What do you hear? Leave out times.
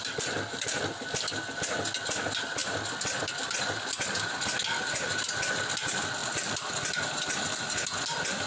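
Old horizontal stationary diesel engine with heavy flywheels running steadily with an even, fast beat while it belt-drives a pulley shaft.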